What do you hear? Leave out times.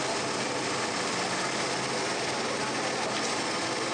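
Steady, loud background noise with a faint low hum running through it, unbroken and unchanging in level.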